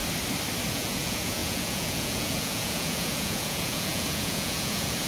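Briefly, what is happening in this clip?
Waterfall heard up close: a steady, unbroken rush of falling water.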